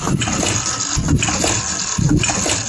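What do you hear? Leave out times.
Automatic flat-mask machine with ear-loop welding running.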